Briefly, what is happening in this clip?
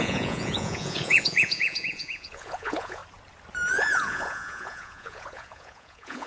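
Birds chirping in quick repeated notes over a rushing of running water.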